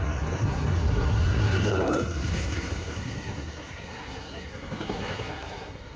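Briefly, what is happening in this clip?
Amtrak passenger train passing at about 80 mph.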